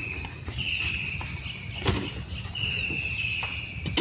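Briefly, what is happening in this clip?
Steady high drone of insects.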